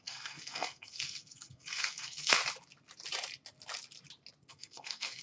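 Foil wrapper of a hockey card pack crinkling and crackling in an irregular string of rustles as it is handled and opened by hand, loudest about two and a half seconds in.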